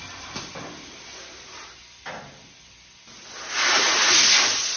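Air-ride suspension hissing loudly as air passes through the valves to move the bagged rear axle up or down, starting about three seconds in and lasting a couple of seconds, after a couple of faint clicks.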